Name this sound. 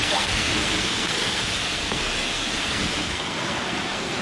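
wind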